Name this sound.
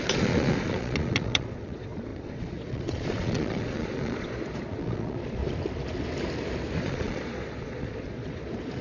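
ocean waves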